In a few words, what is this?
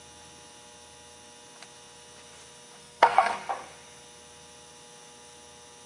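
rivet gun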